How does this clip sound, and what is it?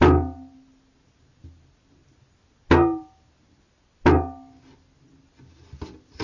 Weird sounds of a big metal tin being handled and pressed. Recorded indoors on a Zoom H1n.